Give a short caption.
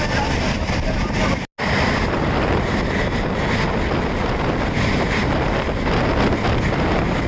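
Passenger train running at speed, heard from on board, with heavy wind buffeting the microphone.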